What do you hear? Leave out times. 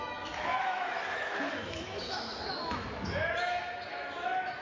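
Live basketball game in a gymnasium: the ball bouncing on the hardwood court and sneakers squeaking, over players' and spectators' voices calling out, all echoing in the hall.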